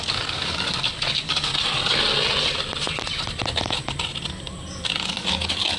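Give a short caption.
Many small birds chirping in a dense chorus, with runs of sharp clicks now and then.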